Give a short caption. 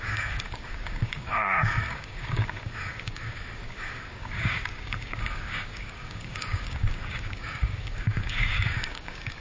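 Skis turning through deep powder snow.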